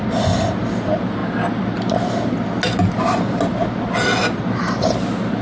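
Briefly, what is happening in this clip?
Metal spoon scraping and clinking against the inside of a stainless-steel bowl while scooping up soup.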